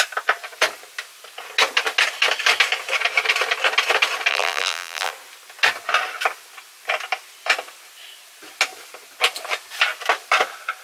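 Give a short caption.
Small screwdriver working the screws out of the plastic case of a Philips N2234 cassette recorder, with the housing handled and turned over on a wooden bench: stretches of scraping and scratching broken by scattered sharp clicks and knocks of plastic.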